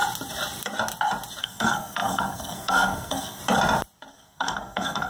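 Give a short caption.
White cumin seeds sizzling in a little hot oil in a kadai, stirred with a wooden spatula that scrapes and knocks against the pan in an irregular run of strokes. It is the tempering stage, the seeds frying in the oil before anything else is added.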